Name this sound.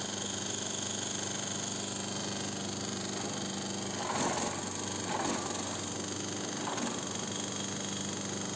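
shredder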